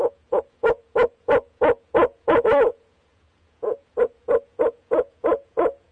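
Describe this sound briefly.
Male barred owl hooting.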